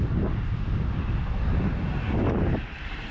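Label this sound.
wind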